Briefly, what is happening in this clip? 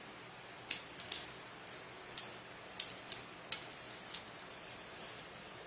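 Box cutter slicing through plastic stretch wrap on a cardboard box, giving irregular sharp crackles and snaps.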